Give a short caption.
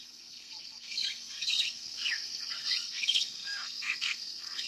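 Wild birds chirping and calling: many short, quick downward chirps over a faint steady high trill.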